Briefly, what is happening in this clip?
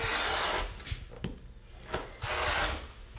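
Cow leather being slid and rubbed across a workbench as it is laid out for cutting.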